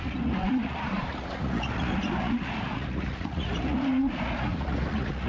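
Wind buffeting the microphone in a steady low rumble, with the waves of a choppy lake washing against a small rowing boat.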